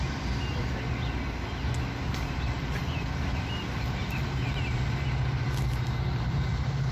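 Diesel locomotive engine running with a steady low hum that grows slightly louder in the second half, with faint bird chirps.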